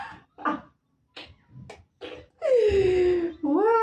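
A person's voice: a short laugh at the start, a few brief sounds, then from near the three-second mark a long drawn-out vocal sound that falls in pitch and swoops up again at the end.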